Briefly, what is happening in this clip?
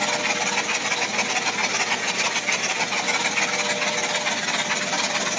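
Freshly rebuilt 427 big-block V8 being turned over at about 300 RPM by an electric run-in machine, not firing: a steady, rapid mechanical clatter from the exposed valvetrain, rockers and springs, with a faint steady hum underneath. This is a pre-start check, listened over for any strange sounds of assembly faults.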